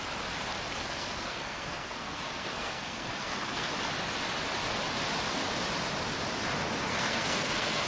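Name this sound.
sea waves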